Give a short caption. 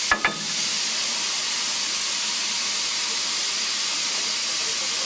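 Steady hiss of steam from the standing steam locomotive 'The Green Knight', a BR Standard Class 4MT 4-6-0.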